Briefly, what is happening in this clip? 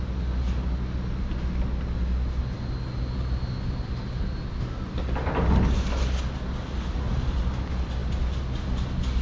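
Garaventa six-seat chairlift running with a steady low mechanical rumble.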